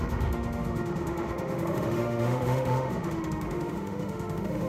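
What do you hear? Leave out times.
Ski-Doo snowmobile engine running under way, heard from the driver's seat.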